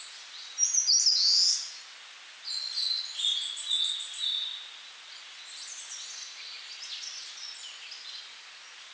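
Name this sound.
bird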